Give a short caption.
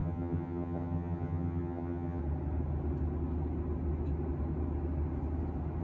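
Steady cabin noise of a Boeing 737-800 at cruising altitude: the low hum of its CFM56-7B turbofan engines blended with airflow rushing past the fuselage, heard from inside the cabin at a window seat.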